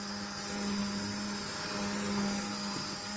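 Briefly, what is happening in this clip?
Hand-held immersion blender running steadily, its motor whine blending béchamel sauce in a saucepan, with two sharp knocks.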